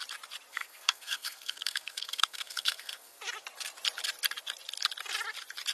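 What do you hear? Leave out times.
Sandy mortar being scooped and worked by hand in a bucket.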